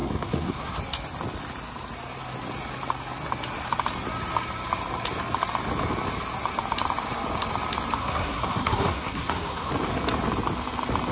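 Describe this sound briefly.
Small 72-volt electric dirt bike ridden along a bumpy dirt trail: tyre and suspension noise with frequent knocks and rattles over the bumps, and a faint motor whine that rises and falls with speed.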